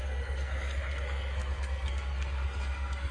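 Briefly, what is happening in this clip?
Model train running along the track: a steady low rumble with faint, irregular clicks.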